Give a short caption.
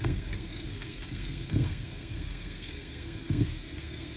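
Minced garlic sizzling gently in a nonstick pan over low-medium heat, stirred with a silicone spatula that scrapes and knocks against the pan now and then.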